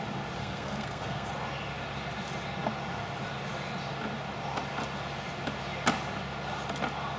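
Steady low mechanical hum under an even wash of noise, with a single sharp click about six seconds in.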